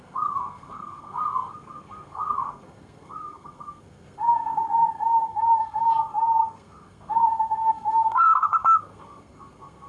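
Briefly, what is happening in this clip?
Zebra dove (local perkutut) calling: a run of short staccato coos.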